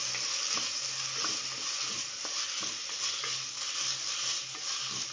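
Okra and brinjal pieces sizzling steadily in hot oil in a clay pot while a wooden spatula stirs them, giving irregular scrapes and light knocks over the hiss.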